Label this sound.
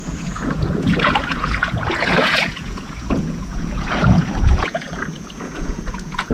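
canoe paddle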